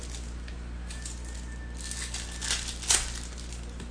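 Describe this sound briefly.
Foil wrappers of 2018 Bowman Chrome baseball card packs crinkling and tearing as the packs are ripped open, in a string of short crackly rips. A steady low hum runs underneath.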